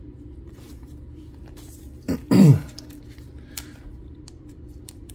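A man clears his throat once, a short loud rasp about two seconds in. Around it are a few faint clicks and rustles of trading cards being handled and slid into a plastic sleeve.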